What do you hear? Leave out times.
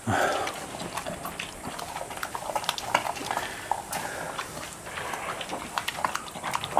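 A bear eating wet grain porridge from a trough, a run of irregular wet smacks and chewing clicks.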